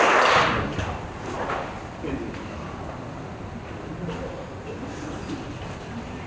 Moscow, Shabolovka - TV studio life
First Russian TV Centre, studio 262
31 August 2010